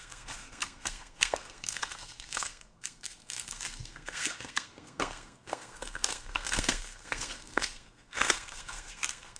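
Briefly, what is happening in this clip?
Foil trading-card pack wrappers of 2022 Bowman Sterling crinkling and tearing open, with a small cardboard box being handled, in irregular crackling strokes throughout.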